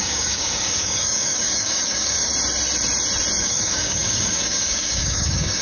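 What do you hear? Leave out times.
Hand-held gas torch burning with a steady loud hiss and low rumbles of flame as it heats a steel bar clamped in a vise for bending; the owner calls the torch improperly adjusted.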